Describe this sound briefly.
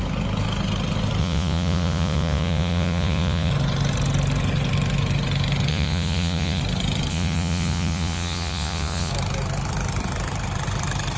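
An engine running steadily at a low, even pitch, slowly getting quieter.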